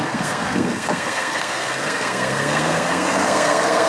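Pickup truck front door latch clicking as the outside handle is pulled, with a second knock about a second later as the door swings open. A steady engine hum runs underneath.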